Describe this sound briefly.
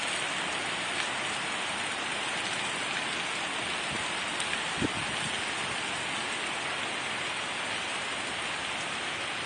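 Heavy rain pouring down steadily in a storm, a dense, even hiss.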